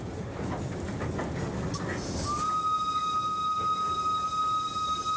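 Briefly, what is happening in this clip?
Small wood-fired steam locomotive running along the track with a rough, clattering rumble.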